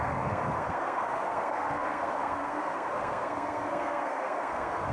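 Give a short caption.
Outdoor ambience.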